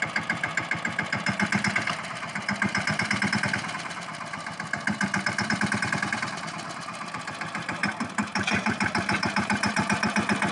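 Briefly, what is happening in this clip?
Mahindra Yuvraj tractor's single-cylinder diesel engine running under load as it pulls a cultivator and leveling roller through ploughed soil. Its fast, even exhaust beat rises and falls in loudness several times.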